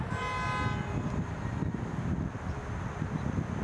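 Vehicle horn giving one short toot of about half a second, just after the start, over the low rumble of city street traffic.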